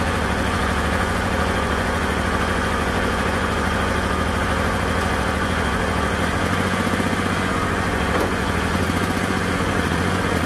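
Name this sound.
tractor engine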